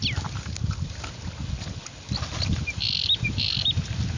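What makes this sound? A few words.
birds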